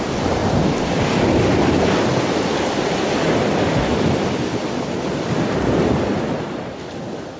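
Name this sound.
ocean waves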